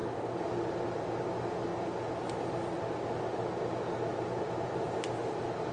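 Steady background hum in a small room, with a few faint clicks as washi tape is handled and pressed onto planner pages.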